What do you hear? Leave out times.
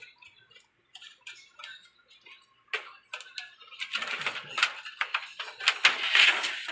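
Irregular light clicks and taps of hands handling the plastic reflector sheet and panel of an LED TV's backlight.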